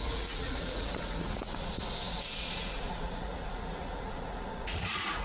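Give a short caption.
Vacuum toilet of a Long Island Rail Road M7 railcar flushing.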